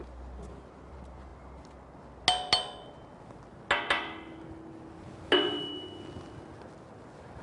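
A metal wrench tapping a steel roller coaster beam in a structural check: two quick pairs of sharp metallic clinks, then a single strike that rings on.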